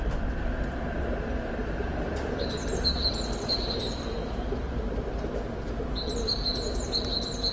from/behind window, Mladinska, Maribor, Slovenia - winter disappears